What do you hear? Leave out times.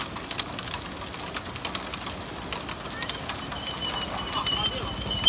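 Chain-driven rotisserie turning a row of duck spits over charcoal.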